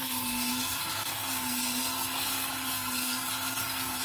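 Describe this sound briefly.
Belt grinder running, with a steel cleaver blade pressed against the abrasive belt in two spells of loud grinding over a steady motor hum.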